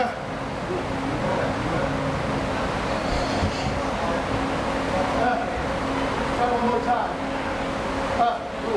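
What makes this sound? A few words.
gym ambience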